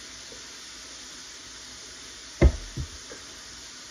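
A drink bottle set down on a kitchen counter: one sharp knock about two and a half seconds in, then a softer second knock, over faint room hiss.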